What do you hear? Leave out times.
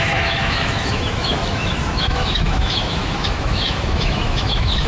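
Prairie dog alarm calls.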